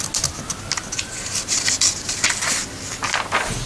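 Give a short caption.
Pages of a comic book being turned and smoothed flat by hand.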